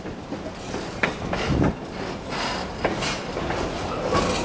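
Railroad car rolling along the track: a steady rumble of wheels on rail, with a few sharp clanks and knocks from the car, about three of them in the first few seconds.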